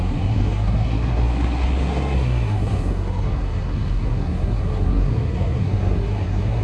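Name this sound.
motorcycle engine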